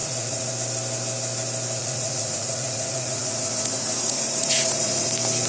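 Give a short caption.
Vulcan TM-60 commercial dough mixer's electric motor running steadily, a constant hum with a whine over it.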